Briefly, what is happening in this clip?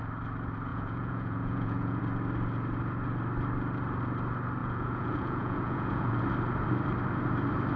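Cruiser motorcycle engine running steadily under way, with continuous road and wind noise.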